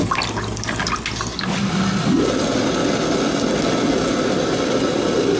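Pot of broth with dehydrated vegetables heating toward a boil: faint liquid bubbling that settles into a steady low hiss after about two seconds. A sharp knock near the end.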